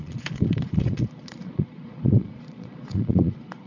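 Plastic packaging crinkling and rustling as it is handled, in irregular short bursts with light clicks.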